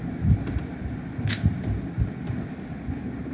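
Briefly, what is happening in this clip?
Scattered computer keyboard key clicks at an irregular, slow pace over a steady low background rumble.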